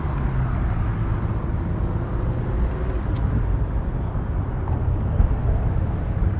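Road traffic noise: cars passing on the street, a steady hiss of tyres over a low rumble.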